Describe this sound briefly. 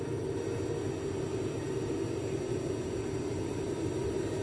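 Steady drone and hiss of an airliner cabin's air-conditioning and ventilation with the plane parked for boarding, with a few faint high, steady whining tones over it.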